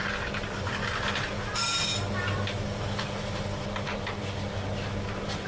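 Plastic toy trucks handled and pushed on a tiled floor: scattered light clicks and rattles, with a short, louder burst about two seconds in, over a steady low hum.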